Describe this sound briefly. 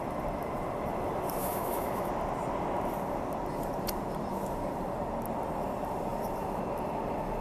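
Inside a Bombardier electric multiple-unit passenger train running between stations: steady rumble and rolling noise of the car.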